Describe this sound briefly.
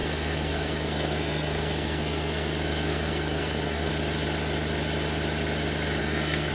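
A drain-clearing machine's engine running steadily.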